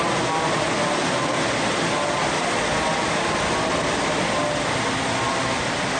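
Heavy rain falling, a steady hiss, with a group of male voices faintly chanting dhikr beneath it.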